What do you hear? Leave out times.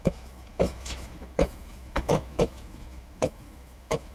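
A pen tapping and scraping on the writing surface as text is written by hand.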